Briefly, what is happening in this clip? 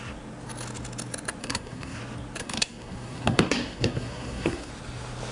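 Scissors cutting through a quilted block of cotton fabric, batting and stabilizer: a long run of irregular snips as the block is trimmed along its cut line, with a low steady hum underneath.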